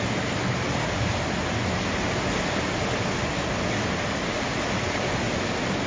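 Steady rushing of river water, an even hiss with no breaks or changes.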